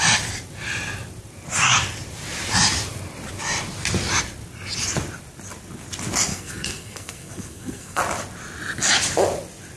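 Pug snorting and breathing noisily in short, irregular bursts.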